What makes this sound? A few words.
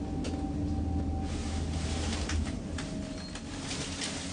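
elevator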